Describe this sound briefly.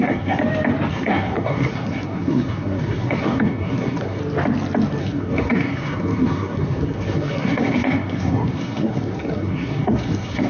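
Plastic spatula stirring and tossing spaghetti through sauce in a non-stick frying pan: soft, irregular wet scrapes and taps against the pan, over a steady low hum.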